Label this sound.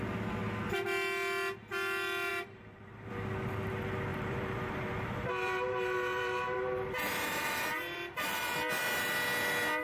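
air horn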